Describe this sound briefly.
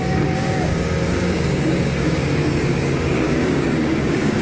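A row of motocross dirt bikes revving together at the starting gate, many engines overlapping and rising and falling in pitch.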